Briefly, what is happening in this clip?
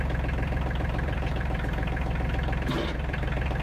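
Red farm tractor's engine idling steadily with its front loader raised, with a few sharp knocks as wooden risers are set into the loader bucket.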